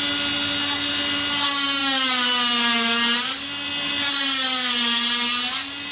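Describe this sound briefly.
Oscillating cast saw whining as it cuts through a plaster arm cast, its pitch sagging and rising again over and over as it is worked along the cast, with a few brief breaks where the blade comes off.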